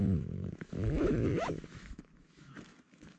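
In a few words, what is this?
zipper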